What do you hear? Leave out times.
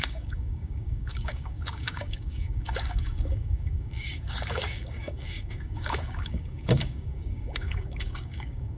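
A small hooked redfish (red drum) thrashing at the surface beside the canoe, throwing a run of irregular splashes.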